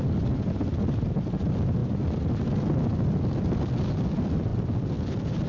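Severe wind gusts blowing straight onto the camera's microphone: a loud, steady, low rush of wind noise with no let-up.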